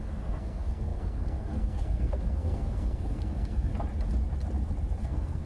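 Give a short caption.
2011 Subaru Outback rolling slowly down a gravel road, heard from inside the cabin: a steady low rumble of engine and tyres with scattered small ticks of gravel under the tyres.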